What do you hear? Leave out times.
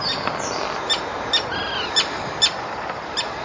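Common tern calling overhead.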